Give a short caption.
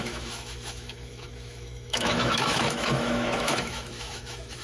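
Gyoza-making machine running.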